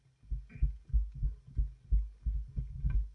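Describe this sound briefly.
Cats licking and chewing canned cat food off a clear plastic box right over the microphone.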